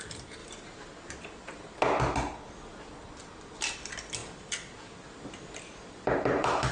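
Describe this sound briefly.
Eggs being knocked open one after another.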